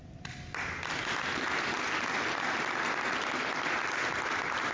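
Audience applauding: a few scattered first claps, then full, steady applause from about a second in.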